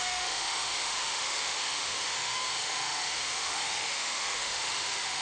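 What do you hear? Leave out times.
Steady, even noise of a large dyno cooling fan blowing at the front of a car on a rolling road, with the car's engine idling underneath; no revving.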